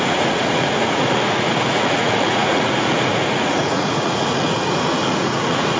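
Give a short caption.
Single-engine floatplane's engine and propeller running steadily, heard loud from inside the cabin.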